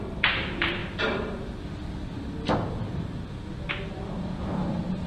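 Pool balls clicking as a shot is played: the cue tip striking the cue ball, then sharp knocks of the balls hitting one another, about six faint clicks spread over four seconds.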